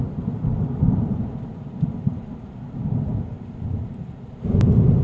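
Thunder rumbling over steady rain. A louder rumble with a sharp crack comes about four and a half seconds in.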